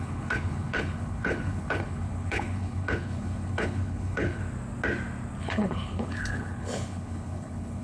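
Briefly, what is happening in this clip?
Hammer striking the handle of a screwdriver set into a coconut's eye, driving it through the shell.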